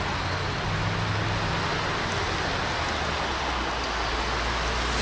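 Mercedes-AMG GT 4-Door Coupé rolling slowly at low revs, its engine and exhaust a steady low rumble.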